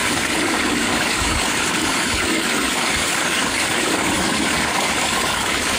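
Water running steadily into a garden pond as it is topped up.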